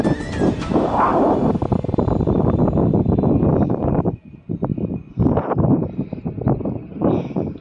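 Wind buffeting the microphone, a dense rumbling rush for about five seconds that then drops away and comes back in short, uneven gusts.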